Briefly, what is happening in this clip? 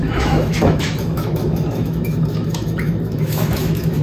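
A couple of sharp knocks of kitchenware on a counter.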